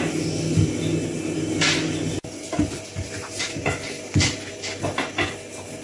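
Long, thin wooden rolling pin (oklava) rolling over a sheet of dough on a floured countertop, with a few sharp wooden knocks as the pin is set down and lifted, and hands rubbing and patting the dough.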